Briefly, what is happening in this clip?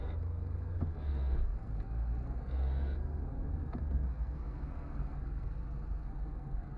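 Car engine heard from inside the cabin, idling as a steady low drone while the car waits.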